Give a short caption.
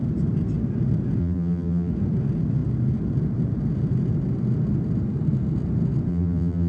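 Airbus A330-300 cabin noise in flight, heard from a window seat over the wing: a steady, deep drone of engine and airflow noise that holds even throughout.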